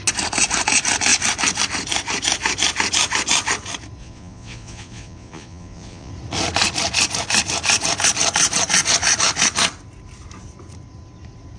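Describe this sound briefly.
Hacksaw blade sawing through grey PVC pipe by hand in three bouts of rapid back-and-forth strokes, with short pauses between them.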